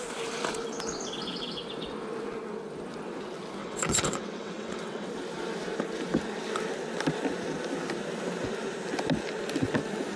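Honey bees buzzing steadily around an open nuc box full of bee-covered frames. Wooden hive frames click and knock now and then as they are handled, with a louder knock about four seconds in and the sharpest click near the end.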